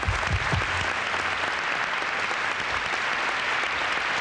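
Audience applauding steadily, a dense even clapping from a large crowd.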